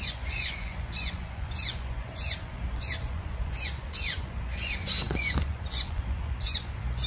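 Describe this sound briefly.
A small songbird calling steadily.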